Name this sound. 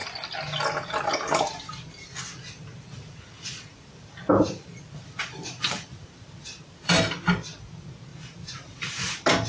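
pot and water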